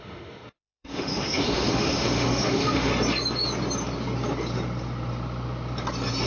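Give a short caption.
Kobelco excavator working: its diesel engine running with a steady low hum.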